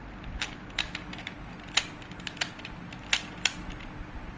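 Stickerless plastic Pyraminx pyramid puzzle being turned by hand: about seven sharp plastic clicks, irregularly spaced, as its layers are twisted through a solving algorithm.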